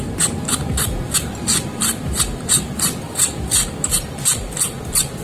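Plastic battery housing of a Boya lavalier microphone being twisted by hand, giving an even run of sharp little clicks, about three a second.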